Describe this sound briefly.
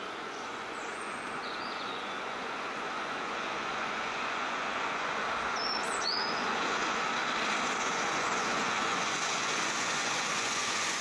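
Steam locomotive 60163 Tornado, a three-cylinder A1 Pacific, approaching along the line.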